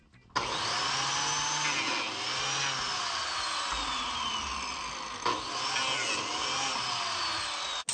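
Biscuit jointer starting up about half a second in and running loud, its whine shifting in pitch as it cuts biscuit slots into the edge of a pressure-treated decking board.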